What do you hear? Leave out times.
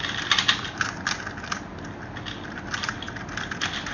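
Fast, continuous plastic clicking and clacking of 3x3 speedcubes being turned during a solve.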